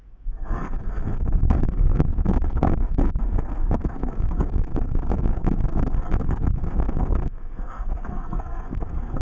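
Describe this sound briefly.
Wind buffeting and rumbling on a dog-mounted action camera's microphone, with rustling and knocking as the dog moves.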